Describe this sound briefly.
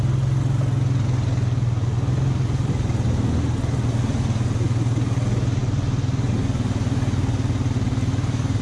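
ATV engine running steadily at an even, low pitch as the quad rides through mud and standing water, with water and mud splashing swelling in and out at times.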